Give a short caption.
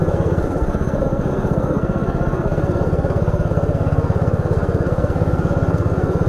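Small 160 cc single-cylinder four-stroke go-kart engine running hard and close to the microphone as the kart laps the track.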